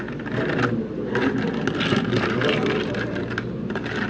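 A long bar spoon stirring ice in a tall cup of sparkling blueberry ade, the cubes clinking and rattling in quick runs of small clicks, over a steady low background hum.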